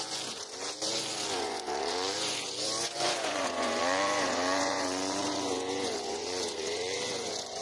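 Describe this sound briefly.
Alpina Star 55DP petrol brushcutter's two-stroke engine running at high revs.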